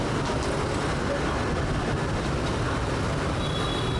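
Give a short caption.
Steady street traffic noise, a loud even rumble of passing vehicles.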